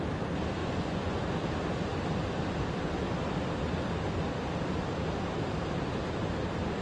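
A steady, even rushing noise that holds at one level throughout, with no breaks or separate events.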